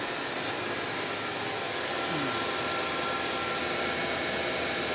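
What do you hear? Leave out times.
Steady whirring hum of a powered-up Hurco VM II CNC vertical mill.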